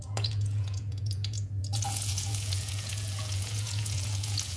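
Sliced onions going into hot oil in a non-stick pan: a knock near the start, then sizzling and crackling that sets in suddenly about two seconds in, over a low steady hum.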